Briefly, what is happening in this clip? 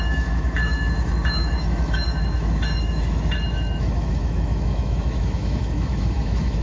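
BNSF diesel freight locomotives rumbling past.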